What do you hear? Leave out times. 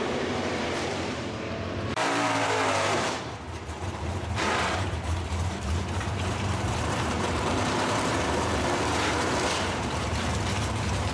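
Drag cars launching side by side and accelerating hard down the strip, the engine note climbing in pitch again and again through the gears.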